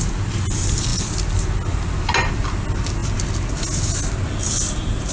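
A lemon half coated in salt and red chili powder rubbed back and forth over a roasted corn cob: repeated scratchy rubbing strokes, with one sharp click about two seconds in.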